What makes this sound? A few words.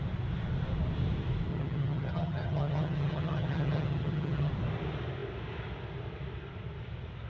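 jet engine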